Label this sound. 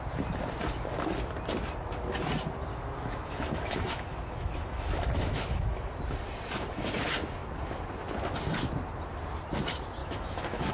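spade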